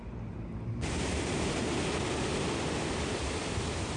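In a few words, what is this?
wind and surf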